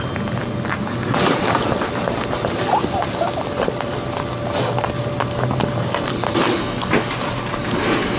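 Maltese mother dog licking her newborn puppy: an irregular run of wet licking clicks and smacks, with a few faint high squeaks.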